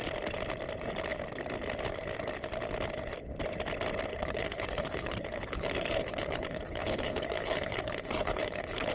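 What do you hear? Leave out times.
Wind rushing over a bike-mounted camera's microphone, with mountain bike tyres running on a dirt forest trail and scattered knocks and rattles from bumps.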